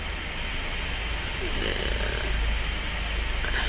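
A steady low background hum with a faint, soft sound about halfway through; no clear sound of the polishing itself.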